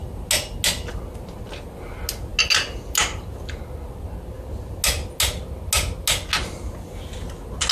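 Click-type torque wrench on intake manifold bolts, giving about fifteen sharp metallic clicks in small groups as the bolts are brought up to torque in rounds.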